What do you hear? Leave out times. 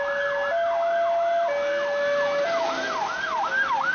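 Emergency vehicle sirens in traffic.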